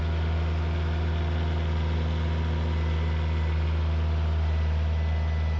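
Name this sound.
tractor engine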